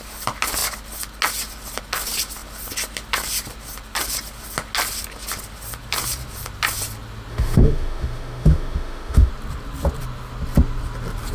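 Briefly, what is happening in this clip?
Tarot cards being shuffled by hand: a dense, steady patter of small card clicks and slaps.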